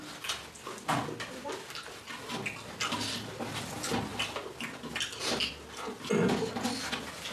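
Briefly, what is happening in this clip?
Eating rice and chicken curry by hand from a steel thali: wet mouth and chewing noises with scattered taps and scrapes of fingers on the metal plate.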